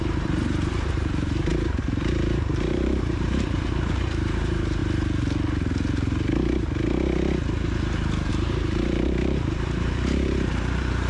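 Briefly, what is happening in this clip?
Off-road motorcycle engine running continuously, its note rising and falling with the throttle, heard from an onboard camera with wind rumble and trail clatter underneath.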